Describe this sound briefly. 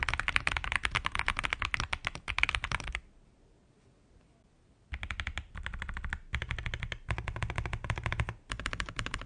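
Modded Akko ACR Pro Alice Plus mechanical keyboard with a polycarbonate plate, Milk Cover Cherry-profile PBT keycaps and lubed, filmed Boba U4T 62g tactile switches, typed on in a fast, dense run of keystrokes.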